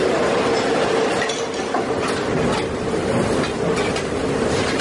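Beaten egg sizzling in a hot black steel wok over a roaring gas wok burner, with a metal spatula and ladle scraping and clinking against the wok and a steel bowl a few times.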